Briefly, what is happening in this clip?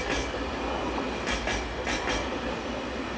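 JR Freight EH500 electric locomotive hauling a container freight train past.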